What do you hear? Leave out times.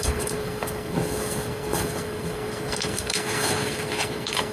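Origami paper being folded and creased by hand: soft, irregular rustles, crinkles and small taps as the paper slides and is pressed flat against the tabletop. A faint steady tone runs underneath.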